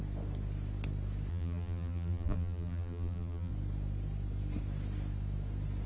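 Steady low electrical hum with a few faint ticks.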